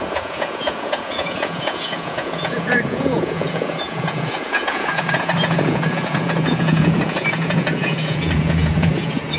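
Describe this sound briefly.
Diesel engine of a Caterpillar crawler bulldozer running, with its steel tracks clattering as it drives past.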